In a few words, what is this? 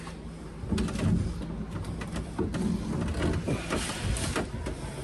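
hose handling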